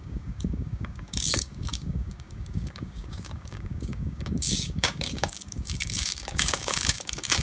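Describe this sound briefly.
Plastic Majorette tyre-shaped toy-car case crinkling and clicking as it is handled and turned over in the hand, in several bursts of crackling.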